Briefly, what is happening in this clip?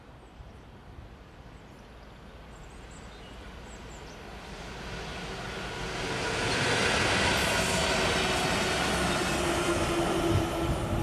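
A train passing on the railway line below.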